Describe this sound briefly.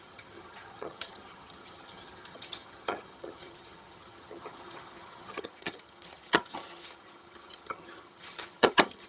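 Brake pads, their metal clips and the caliper clicking and clinking against the caliper bracket as they are worked into place by hand. Scattered light clicks.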